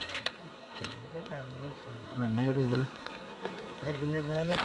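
Honeybees buzzing close to the microphone around their exposed comb as it is disturbed with a stick. The buzz comes and goes in passes of about a second, wavering up and down in pitch as bees fly past, with a few sharp clicks of handling.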